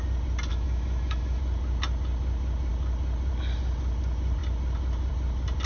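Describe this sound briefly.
A tractor engine idling steadily, with scattered light metallic clicks and taps as a bolt and loose washers are worked into a sawmill track roller.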